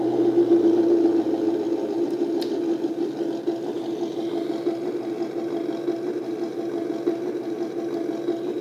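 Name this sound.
RC truck sound module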